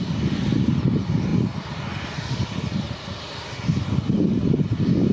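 Jet airliner's twin turbofan engines running as the Airbus A320 rolls along the runway: a steady hiss with a rough low rumble underneath.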